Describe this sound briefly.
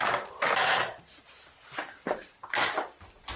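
Handling noise and clothing rustle against a phone's microphone, with scuffs and a few sharp knocks on wood, as someone goes through a doorway and down to a lower wooden deck. The sound comes in irregular surges rather than a steady run.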